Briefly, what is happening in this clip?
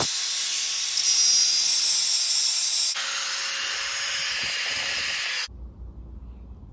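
Angle grinder grinding the paint off painted steel bed-rail angle iron down to bare metal for welding, a loud, steady grinding hiss.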